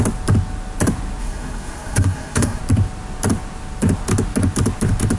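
Keys of a computer keyboard pressed one at a time at an uneven, unhurried pace, typing out a word letter by letter, with a pause of about a second near the start.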